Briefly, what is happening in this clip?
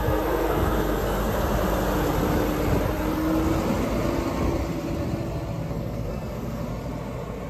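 Tractor engine running steadily under load as it pulls a stubble cultivator through the soil.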